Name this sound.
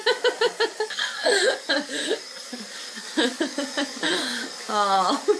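laughter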